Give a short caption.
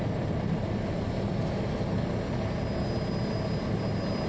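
Caterpillar C13 ACERT diesel engine of a NABI 416 transit bus heard from on board, running hard with a deep drone that changes pitch a few times.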